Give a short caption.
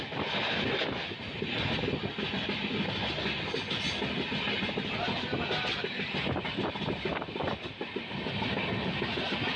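Diesel-hauled express train running at speed, heard from an open coach door: steady rush of wheels and wind with frequent sharp wheel knocks. Late on.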